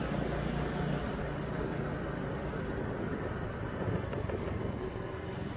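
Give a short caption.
Small motorbike engine running at low speed, with wind noise on the microphone.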